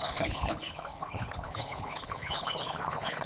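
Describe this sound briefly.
Prawn curry bubbling and popping at a steady simmer in a karai.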